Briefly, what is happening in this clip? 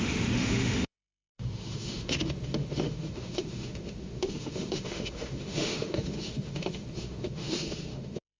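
A car engine running steadily.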